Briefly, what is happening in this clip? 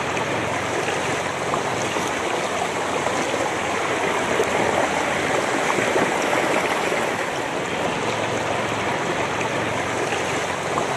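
Shallow, fast river flowing over a stony bed: a steady splashing and babbling of water, swelling gently now and then.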